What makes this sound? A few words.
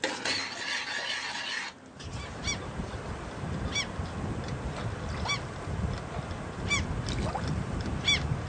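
bird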